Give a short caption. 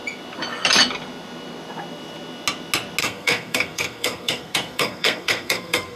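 Hand hammer striking a forged steel spatula blade clamped in a vise.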